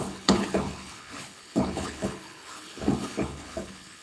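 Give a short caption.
Metal spoon scraping and knocking against a metal kadai as raw chicken pieces are stirred into a masala, with frying sizzle underneath. A run of irregular strokes.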